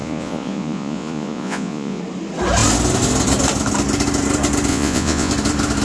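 2002 Arctic Cat Mountain Cat 800 EFI snowmobile's two-stroke twin-cylinder engine starting about two and a half seconds in, after a steady low hum, then idling steadily.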